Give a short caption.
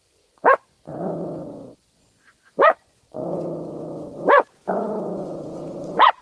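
Pomeranian barking and growling in anger.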